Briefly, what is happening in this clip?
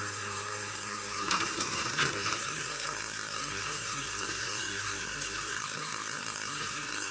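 Sumitomo SH75 mini excavator's diesel engine running steadily as it digs.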